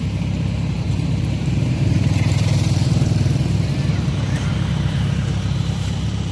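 Steady low engine drone, with a motorbike running close by that grows loudest about two and a half seconds in and then fades back.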